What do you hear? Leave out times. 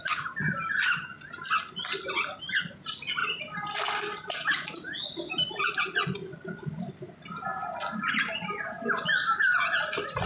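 House crows pecking at grain in a plastic bowl and on concrete: a steady scatter of quick taps and clicks.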